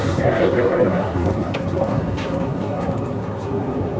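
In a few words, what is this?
voices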